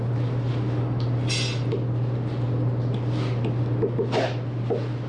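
Boning knife cutting and scraping cartilage from a piece of beef shoulder on a plastic cutting board, giving light clicks and scrapes, with a short sharp rasp about a second in. A steady low hum runs underneath throughout.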